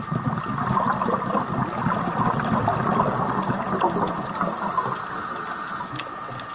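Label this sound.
scuba bubbles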